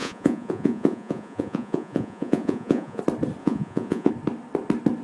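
Quick rhythmic tapping, about four strikes a second: some sharp and bright, others duller thumps.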